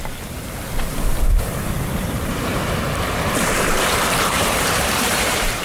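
Wind and water noise, with an uneven low rumble throughout and a brighter hiss joining a little past the halfway point.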